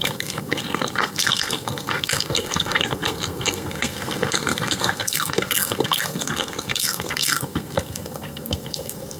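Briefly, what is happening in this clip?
Close-miked chewing and biting of raw croaker (min-eo) sashimi and skin.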